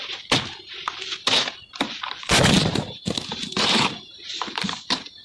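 Dry cement lumps crumbled by hand and dropped into a bowl of loose powder: gritty crunching and a sifting hiss, broken by sharp thuds as chunks break and land, the loudest a little past two seconds in.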